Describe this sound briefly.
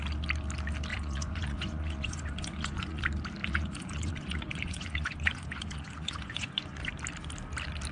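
Water trickling and splashing over the stones of a small birdbath fountain, with a low steady hum underneath.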